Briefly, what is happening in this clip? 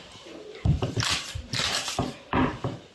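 Wooden rolling pin rolling out a thin sheet of dough on a wooden pastry board: irregular rubbing strokes and light knocks of the pin against the board.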